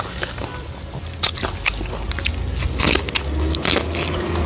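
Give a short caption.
Close-up biting and chewing of raw purple corn kernels off the cob: sharp, irregular crunches and clicks. A low steady rumble runs underneath.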